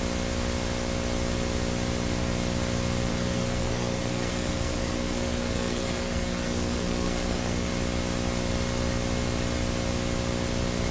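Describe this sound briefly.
Steady hiss with a constant low electrical hum, the background noise of a VHS tape transfer playing with no program sound.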